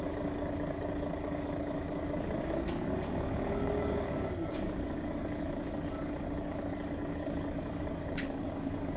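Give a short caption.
Mercedes-Benz Citaro G bus's OM 457 hLA straight-six diesel running.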